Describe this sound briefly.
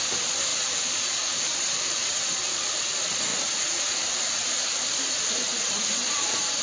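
Steady, even hiss from the stove and the wok of food frying on it.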